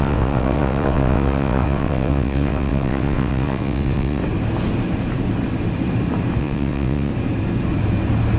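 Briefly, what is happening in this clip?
Pickup truck driving slowly along a gravel road, heard from inside the cab.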